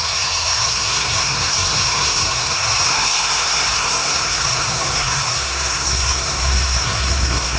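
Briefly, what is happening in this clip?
Pen-style mini polisher's small electric motor running, its foam pad buffing car paint.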